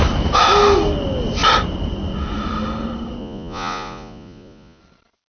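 A man sighing and breathing heavily in distress, a few breathy exhalations about a second or two apart, before the sound fades out to silence about four and a half seconds in.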